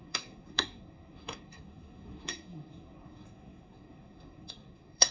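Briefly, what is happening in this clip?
Spoon and utensils clicking against a bowl and plate while eating.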